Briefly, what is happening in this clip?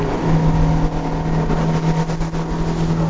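Fishing boat's engine running at high speed, holding a steady pitch, with water rushing and spraying along the hull.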